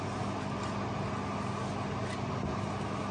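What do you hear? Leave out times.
Steady drone of a fan motor with a constant high whine, and a few faint short clicks.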